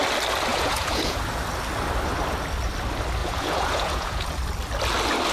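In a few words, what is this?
waves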